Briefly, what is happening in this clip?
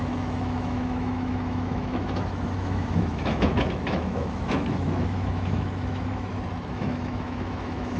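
Komatsu PC450LC hydraulic excavator's diesel engine running steadily under working load, its tone easing and strengthening as it digs.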